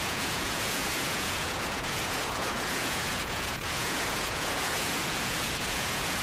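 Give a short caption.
Strong wind blasting on the microphone in a steady, loud rush, with heavy surf churning and crashing in a narrow rocky sea inlet underneath.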